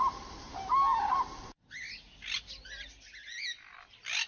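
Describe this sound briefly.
Animal calls in three cut-together segments. First come dense quick clicks and chirps.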